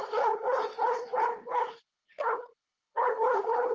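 A dog barking rapidly, about four barks a second, with a short break a little past the middle before it starts again.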